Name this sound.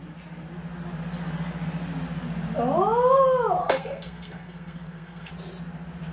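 child voice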